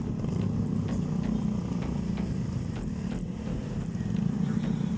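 Low, steady engine rumble of traffic close by, with faint regular ticks over it.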